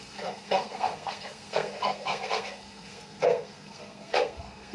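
A spatula stirring and tossing fried rice in a frying pan: a string of uneven scrapes and clinks against the pan, the sharpest about three and a half seconds in.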